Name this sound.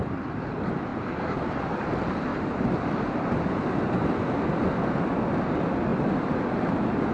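wind noise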